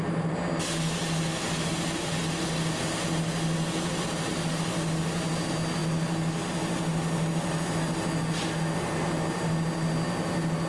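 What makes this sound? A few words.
train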